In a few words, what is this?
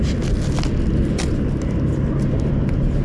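engine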